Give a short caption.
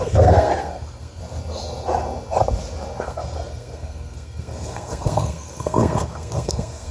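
Two dogs play-wrestling, mouthing each other and giving a few short, low play growls.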